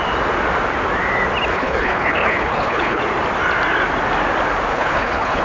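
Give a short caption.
Woodland birds calling with short, scattered chirps and a brief rapid trill, over a steady outdoor hiss.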